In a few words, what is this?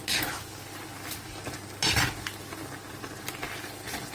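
spatula stirring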